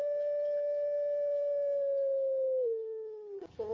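Puter pelung, a Barbary dove (Streptopelia risoria), giving its long, thick 'kwok' call: one loud held note that slides lower about two and a half seconds in, followed by a short rough burst near the end.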